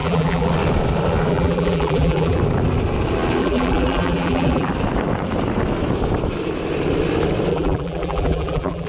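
Light helicopter lifting off and flying low past, its rotor chopping and engine running loud and steady.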